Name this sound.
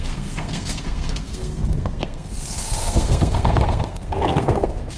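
sand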